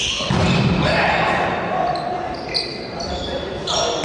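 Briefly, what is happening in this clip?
Volleyball rally in an echoing sports hall: a handful of sharp smacks of the ball being hit, with players and spectators shouting.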